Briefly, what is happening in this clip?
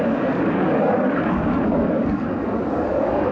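Jet noise from a BAe Hawk T.1A's Adour turbofan as the jet flies a smoke-trailing display pass. It is a loud, steady rush whose pitch wavers slowly.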